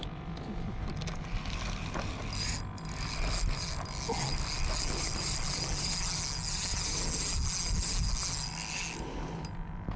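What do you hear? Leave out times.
Spinning reel being cranked.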